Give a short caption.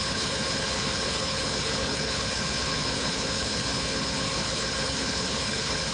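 GE Genesis P42DC diesel locomotive idling at a standstill, its 16-cylinder engine giving a steady, dense rumble with several constant high tones above it.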